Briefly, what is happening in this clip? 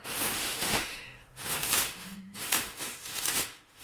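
Clear plastic packaging crinkling and rustling in irregular bursts as a straw handbag is pulled out of its bag.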